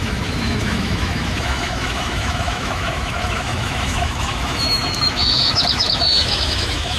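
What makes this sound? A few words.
bird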